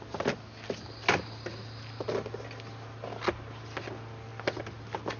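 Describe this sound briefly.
Vinyl shake siding panel clacking and knocking against the wall as it is positioned and pressed into place.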